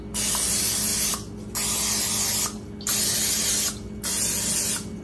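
Aerosol cooking-oil spray can hissing in five bursts of about a second each, sprayed into the cups of a metal muffin pan to grease it.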